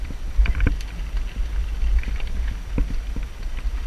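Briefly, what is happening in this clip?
Wind buffeting a helmet-mounted action camera's microphone on a moving mountain bike, with scattered clicks and rattles from the bike and its tyres on a rocky dirt trail.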